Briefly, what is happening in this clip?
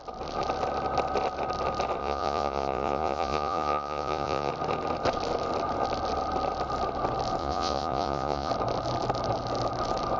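Yamaha XJ6's inline-four engine running as the motorcycle rides along, with wind noise on the bike-mounted microphone; the engine note rises and falls with the throttle.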